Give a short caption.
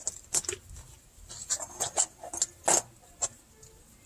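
Kittens scrabbling about on the booth floor: irregular scratches, patters and light clicks of claws on the surface, with paper and cardboard rustling as they paw at it.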